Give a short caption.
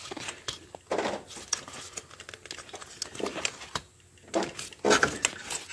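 Hands twisting and tugging at a stuck coil-on-plug ignition coil in its spark plug well on a 2011 Ford Taurus SHO's 3.5L EcoBoost engine: irregular clicks, creaks and rubbing of the plastic coil and the wiring loom beside it, as the coil holds fast in its well.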